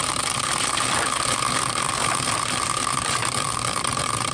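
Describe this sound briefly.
A caster wheel on a homemade wooden stand, spun by hand, whirring steadily with a single ringing tone as it coasts, slowly fading as it loses speed.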